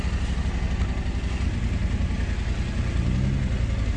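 Adventure motorcycle engine running at low revs, with a brief rise and fall in pitch about three seconds in.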